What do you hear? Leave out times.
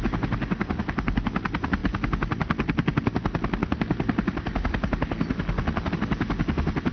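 Helicopter rotor sound: a steady, fast chopping beat with a faint thin high whine above it.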